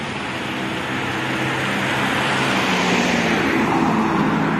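A car driving past close by, its tyre and engine noise swelling as it approaches and loudest about four seconds in, over steady road traffic.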